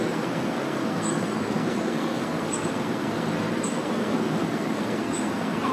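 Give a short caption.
Outdoor ambience.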